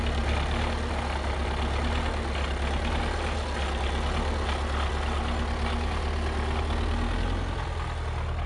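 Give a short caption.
Tractor engine idling sound.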